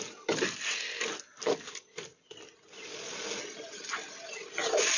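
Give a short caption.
Metal spatula scraping and knocking against a steel wok while turning raw chopped pork knuckle through chili curry paste, with the wet squish of the meat being folded. Irregular clicks and scrapes.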